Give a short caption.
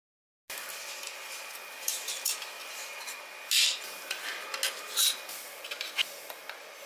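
Small plastic parts of a scale model car's interior being handled and fitted together: a series of sharp clicks and taps over faint hiss.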